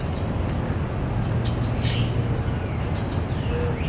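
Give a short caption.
Woodland birds calling: scattered short chirps and falling whistled notes from several birds, over a steady low rumble.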